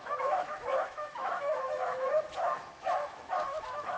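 A pack of beagles baying as they run a rabbit's track: many short, overlapping howling barks, several a second, without a break.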